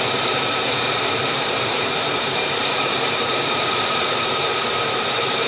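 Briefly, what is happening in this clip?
F-35C's single F135 turbofan jet engine running at low power as the jet taxis on a carrier flight deck.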